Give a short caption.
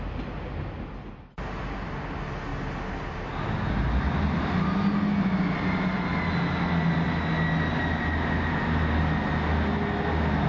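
A Northern class 158 diesel multiple unit pulling away: its diesel engines hum steadily under power.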